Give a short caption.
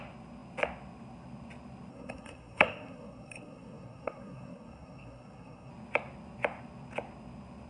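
Knife slicing through an onion, its blade knocking on the cutting board about a dozen times at an uneven pace.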